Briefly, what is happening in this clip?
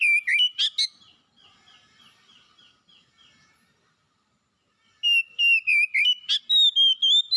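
Oriental magpie-robin singing.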